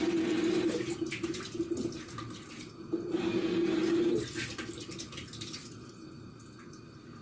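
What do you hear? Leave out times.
Kitchen tap running into the sink as hands are rinsed under it, with a steady rushing.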